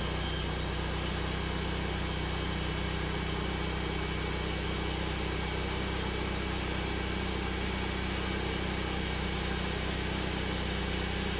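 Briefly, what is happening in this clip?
Engine of a homebuilt bandsaw mill running steadily under load while the blade cuts lengthwise through a log.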